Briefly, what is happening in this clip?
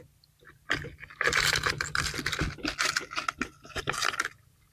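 Gill net being hauled by hand out of canal water.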